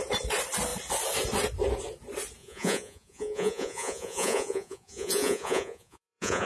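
Irregular scraping and clinking as a long iron hook drags glowing white charcoal (binchotan) out of a brick kiln's mouth: a run of short knocks and scrapes with brief pauses between strokes.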